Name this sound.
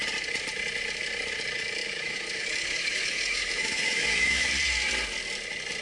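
motorcycle engine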